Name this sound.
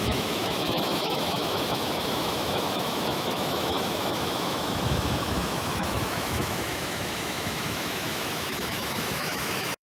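waterfall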